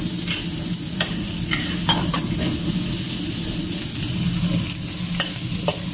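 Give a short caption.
Food stir-frying in hot oil in a wok: a steady sizzle, with a metal spatula scraping and clicking against the pan as garlic, onion and diced bell peppers are tossed.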